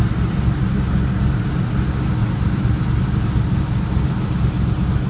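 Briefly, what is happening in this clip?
A 1972 Mercedes-Benz 350 SLC's 3.5-litre M116 V8 cold-started. A few clicks and knocks come first.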